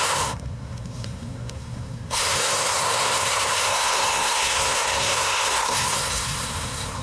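A 21-volt SeeSii 6-inch cordless mini chainsaw running and cutting through branches, loud and even. It stops abruptly about half a second in, starts again about two seconds in, and dies away over the last second or two.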